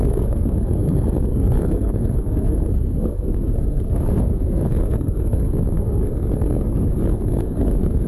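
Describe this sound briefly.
Heavy wind buffeting on the microphone of a camera riding along on an electric bike, a loud, steady low rumble.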